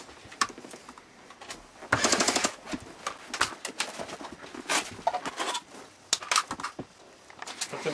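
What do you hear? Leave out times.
Airsoft guns firing on full auto.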